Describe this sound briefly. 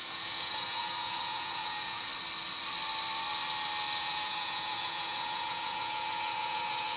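Electric RC boat outboard (Aqua Race 50 with a 28-size brushless motor on a 3S LiPo) running with a steady high-pitched whine as the boat planes across the water.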